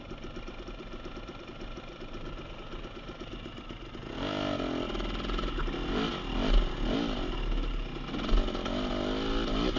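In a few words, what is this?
dirt bike engine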